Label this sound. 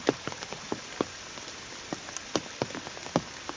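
rain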